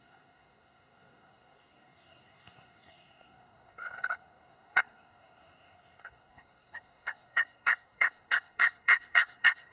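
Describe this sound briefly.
Turkey yelping.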